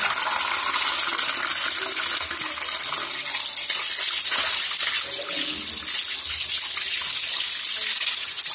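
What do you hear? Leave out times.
Water running from a tap and splashing over hands as they rinse raw offal, a steady hiss of running water.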